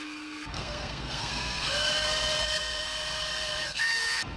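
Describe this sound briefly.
Dremel rotary tool with a sanding drum running at a steady whine while it sands a hardened super glue and baking soda lure body.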